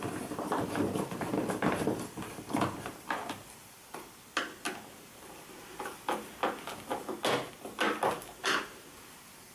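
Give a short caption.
Hand screwdriver turning screws into a Samsung LCD TV's plastic back cover.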